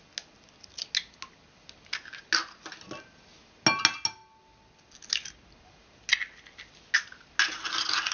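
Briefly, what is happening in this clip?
Two chicken eggs cracked against the rim of a glass bowl: each sharp tap makes the glass ring briefly, with the crackle of the shells being broken open and lighter clinks in between.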